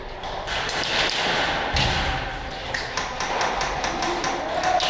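Airsoft gunfire: irregular sharp snaps and clicks, several a second and more frequent in the second half, in a large concrete basement.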